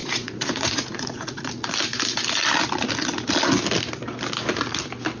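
Foil wrapper of a football trading card pack crinkling as it is picked up and torn open: a run of irregular crackles, loudest around the middle, that stops shortly before the end.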